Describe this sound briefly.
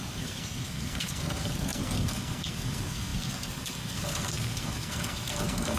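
Thunderstorm wind blowing in gusts with moderate rain falling: a steady low rumble under the hiss of rain and scattered ticking drops.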